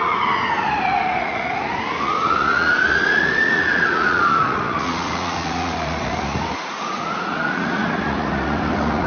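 Ambulance siren in a slow wail, rising and falling, about one full cycle every four and a half seconds. Road-traffic rumble runs underneath and grows near the end.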